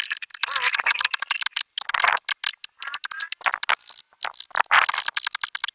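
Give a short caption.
Hammer tapping a small carving chisel into wood in rapid light strikes, with a few harder blows.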